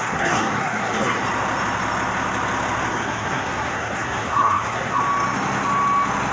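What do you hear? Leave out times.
Volvo WX garbage truck's diesel engine revving to drive the Labrie Optimizer's hydraulic lift arms as they raise a dumpster over the cab and tip it into the hopper.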